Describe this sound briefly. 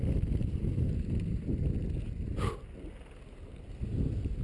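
Wind rumbling on a head-mounted camera's microphone as a skier moves over snow.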